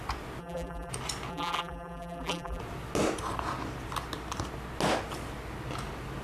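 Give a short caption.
Plastic Lego bricks being handled and pressed together: scattered light clicks.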